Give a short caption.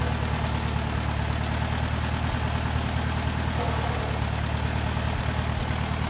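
International Harvester 350 Utility tractor engine running steadily at idle.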